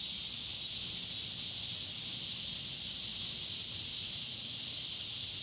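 Steady high hiss of background noise, with no other sound standing out.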